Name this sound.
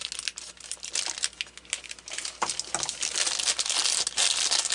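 plastic bag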